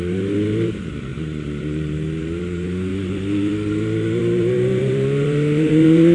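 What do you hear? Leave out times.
Suzuki GSF250 Bandit's small inline-four engine idling.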